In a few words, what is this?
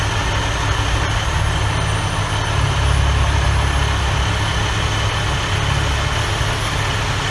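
crane engine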